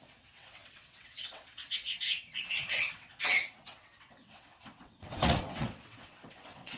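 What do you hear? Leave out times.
Budgerigars flapping their wings in a wire cage in short bursts as they are handled and packed, with a few brief chirps.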